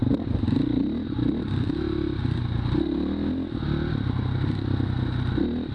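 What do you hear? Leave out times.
Dirt bike engine running close by under a rider, its pitch rising and falling as the throttle is opened and eased off over rough, muddy ground.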